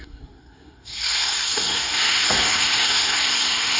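A marinated salmon fillet laid into a hot oiled pan starts sizzling about a second in: a sudden onset, then a loud, steady frying hiss.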